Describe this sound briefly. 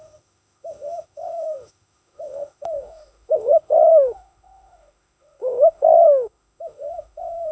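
Spotted dove cooing: a near-continuous run of short, pitch-dipping coos in repeated phrases.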